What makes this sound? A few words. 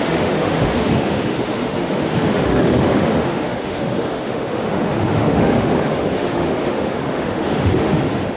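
ocean surf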